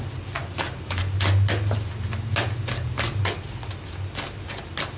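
Tarot cards being shuffled and handled: a run of quick, irregular card clicks and snaps, with a low rumble swelling about one and a half seconds in.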